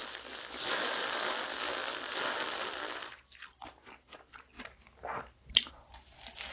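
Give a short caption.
Close-miked eating sounds from biting and chewing a flaky chocolate-coated cream pastry.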